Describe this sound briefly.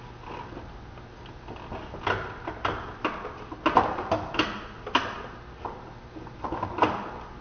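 Plastic and metal clicks, knocks and rattles as a Can-Am Maverick's front bumper and its plastic trim pieces are worked into place against the skid plate and frame, coming in irregular clusters with short pauses between.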